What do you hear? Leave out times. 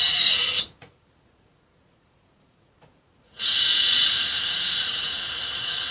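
Brushless motors of a Newbeedrone Vivid FPV quadcopter spinning one at a time without propellers, giving a high-pitched whine.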